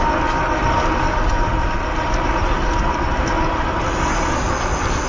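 Wind rushing over the microphone and tyre rumble from an e-bike riding along pavement at speed. A thin steady whine runs under it and fades out about three and a half seconds in.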